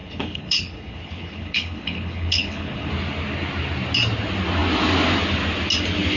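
A serving spoon clinking against plates as food is dished out: about five sharp, separate clinks. Under them runs a steady low hum, and a hiss builds up in the second half.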